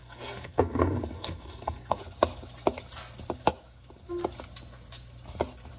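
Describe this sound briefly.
Silicone spatula stirring and scraping food in a bowl.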